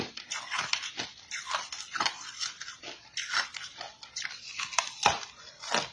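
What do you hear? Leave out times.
Biting and chewing a green frozen ice bar.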